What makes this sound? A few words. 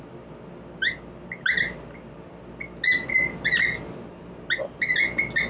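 whiteboard marker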